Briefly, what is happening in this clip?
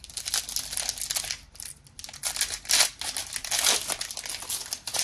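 A trading-card booster-pack wrapper being torn open and crinkled.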